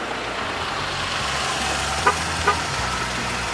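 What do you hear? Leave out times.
A passenger car, a Ford Focus sedan, driving slowly toward the listener: low engine running and tyre noise on asphalt that grow steadily louder as it approaches.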